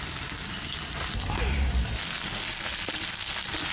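Sliced red onions sizzling steadily in hot oil in a pan, with a few light knocks as a wooden spatula stirs them.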